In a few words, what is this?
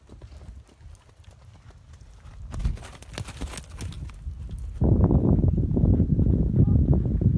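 horse hooves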